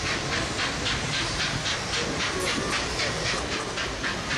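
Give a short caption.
Nickel Plate Road No. 765, a 2-8-4 Berkshire steam locomotive, working a freight train.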